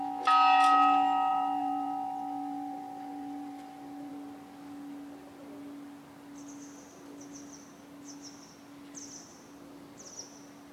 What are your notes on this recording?
Abbaye de Royaumont, Clocher : 7h - 8h et 10h